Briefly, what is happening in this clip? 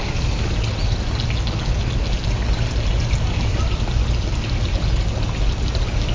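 Steady trickling, pouring water with fine crackles and a low rumble underneath.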